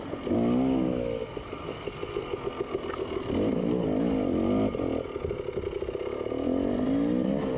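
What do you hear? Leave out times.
KTM 300 TPI two-stroke dirt bike engine revving up and down on singletrack, the throttle rising and falling in quick swells, with rattling from the bike over the rough trail.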